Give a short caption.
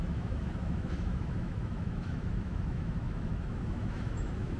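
City street traffic: a steady low rumble of cars and motorbikes going past.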